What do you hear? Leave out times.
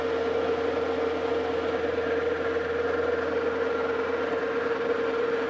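Metal lathe running steadily while the tool turns down a shoulder on a shaft, a constant hum with one strong held tone.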